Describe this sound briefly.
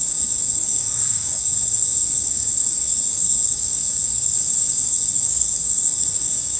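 Forest insects keep up a steady, high-pitched drone. A few faint knocks come through.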